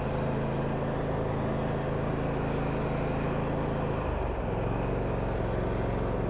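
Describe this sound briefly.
Husqvarna YTA22V46 riding lawn tractor's 22 hp V-twin engine running steadily.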